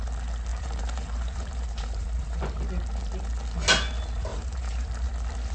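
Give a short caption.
Mussels in tomato sauce simmering in a stainless steel pot, a steady bubbling over a low hum.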